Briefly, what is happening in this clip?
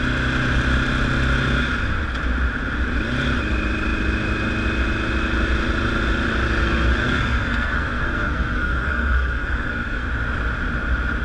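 Honda CBR1000RR sportbike's inline-four engine running under way.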